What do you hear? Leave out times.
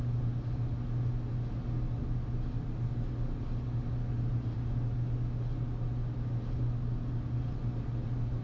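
Steady low hum inside the carriage of a stationary electric express train, from its onboard equipment running while it waits.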